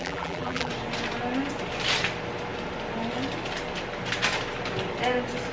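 Brief rustles and clicks of seasoning containers and a plastic bag of grated parmesan being picked up and handled, over a steady background hum.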